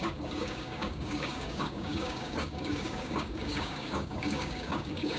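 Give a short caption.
Top-loading washing machine running a wash with a load of whites: water churning and swishing in the drum.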